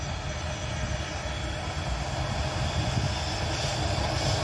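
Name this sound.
freight train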